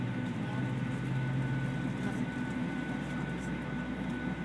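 Steady cabin drone inside a Boeing 737-800 parked at the gate: a low hum with a faint high whine on top, from the aircraft's air and electrical systems running before pushback.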